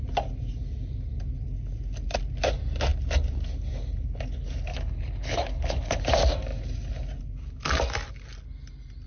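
Food-prep handling on a wooden cutting board: scattered short knocks, scrapes and crinkles from a knife, plastic food packaging and cabbage leaves, with one louder knock about six seconds in.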